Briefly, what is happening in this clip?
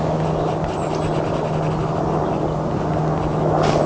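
Pencil scratching on drawing paper in uneven sketching strokes, with a faint steady hum underneath.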